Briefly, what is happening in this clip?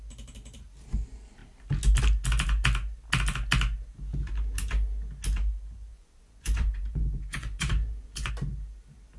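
Typing on a computer keyboard.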